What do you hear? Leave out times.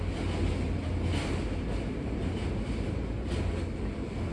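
R160 subway train running steadily, heard from on board: a loud, continuous low rumble with irregular clicks as the wheels pass over rail joints.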